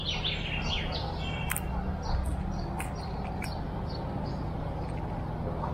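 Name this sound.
songbird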